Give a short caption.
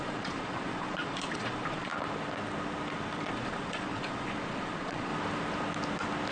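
Welsh corgi chewing a piece of jerky: irregular sharp clicks of its teeth working the tough strip.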